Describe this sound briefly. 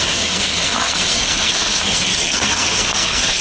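Insects chirring steadily in a high, faintly pulsing drone.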